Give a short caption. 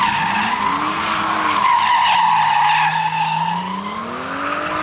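Drift car sliding through a corner.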